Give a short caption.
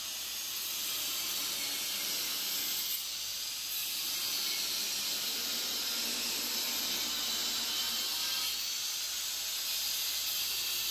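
Handheld angle grinder cutting into a rusty steel cylinder.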